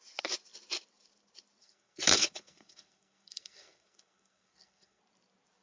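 Handling of a cardboard shipping box: short scrapes and taps on the cardboard, with one loud thump about two seconds in.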